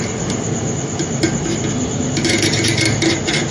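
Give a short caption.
A hand tool scraping and brushing blistered, softened powder coat off a metal engine cover, in spells of quick rasping strokes with short pauses between them.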